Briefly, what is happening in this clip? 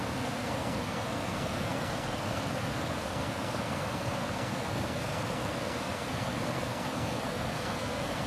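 Waterfall: falling water making a loud, steady rush that doesn't change.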